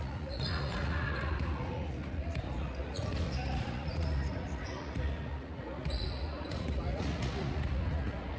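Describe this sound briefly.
Volleyballs being hit and bouncing off a gym's hardwood floor during a hitting drill: repeated sharp smacks and bounces scattered throughout, echoing in the large hall, over indistinct chatter from the players.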